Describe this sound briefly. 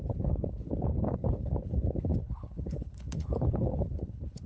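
Hand ratchet wrench clicking in quick runs as a 15/16-inch bolt on the front suspension is turned, over a heavy low rumble.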